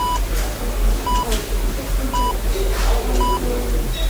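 Hospital patient monitor beeping faintly: four short, even beeps about a second apart, over a faint low hum.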